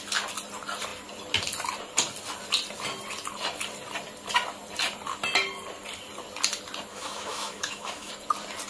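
Eating by hand from brass plates: fingers mixing rice and curry against the metal with scattered light clinks, along with wet chewing and lip smacking. The sounds are quiet and irregular, a run of small clicks rather than one steady noise.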